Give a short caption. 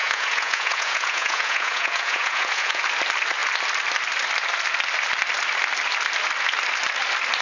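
Large audience applauding steadily and loudly throughout.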